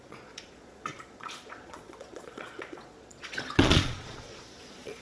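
Soda being gulped from a 2-liter plastic bottle: faint swallowing and liquid sounds, then a single loud thump just before four seconds in as the bottle is set down on the wooden table.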